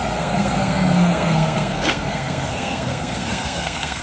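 A vehicle engine running faintly over steady outdoor noise, with a faint click about two seconds in.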